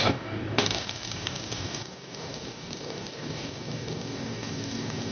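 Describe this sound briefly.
Stick (shielded metal arc) welding with an iBELL IBL M250-104 inverter welder.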